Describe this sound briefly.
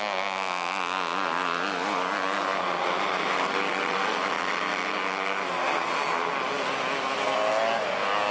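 Several 250cc micro sprint car engines running together, their pitch wavering up and down as the cars circle the track.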